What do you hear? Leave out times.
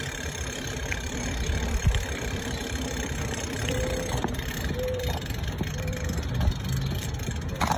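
A small balance bike rolling along a concrete sidewalk: a low, steady rumble with a few light knocks.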